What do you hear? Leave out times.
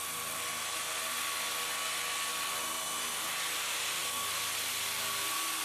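Electric 700-size RC scale helicopter hovering: a steady whine from its electric motor and drive, with the whir of the spinning rotors.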